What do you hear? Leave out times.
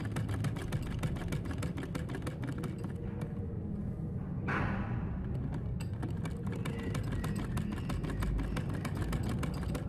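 Sewing machine stitching steadily, its needle mechanism clicking at a rapid even rate as it topstitches an embroidered neckline patch onto fabric.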